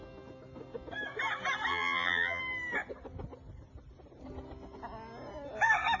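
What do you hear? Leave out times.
Gamefowl roosters crowing.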